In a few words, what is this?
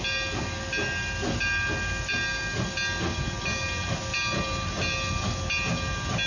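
steam locomotive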